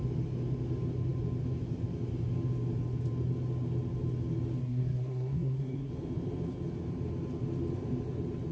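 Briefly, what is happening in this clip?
ATR turboprop's engines and propellers heard from inside the cabin while the plane taxis: a loud, steady drone with a low hum and a faint high whine.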